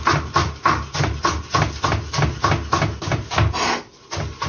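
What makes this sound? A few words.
knife chopping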